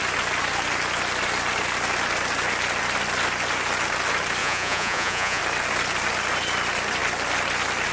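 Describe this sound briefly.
Audience applauding steadily, with a few faint short cries over the clapping and a steady low hum underneath.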